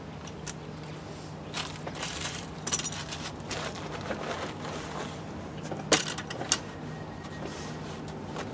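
Small metal parts clinking and clicking as hardware is handled, a few scattered clicks with the sharpest about five and a half seconds in, over a faint steady low hum.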